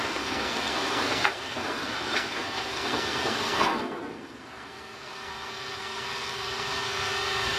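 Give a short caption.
Railcars colliding in a train crash test.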